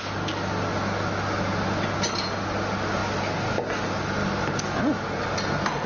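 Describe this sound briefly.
Hand-pulled noodle dough being worked and cut on a wooden kitchen worktop: a few sharp knocks over a steady background hum.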